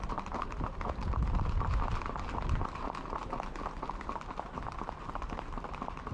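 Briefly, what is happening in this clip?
Horses' hooves clip-clopping on a paved road in a rapid, even patter of sharp hoofbeats.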